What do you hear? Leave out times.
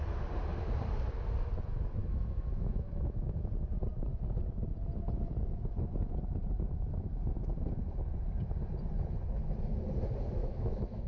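Tram heard from aboard while running: a steady low rumble of the car and its running gear.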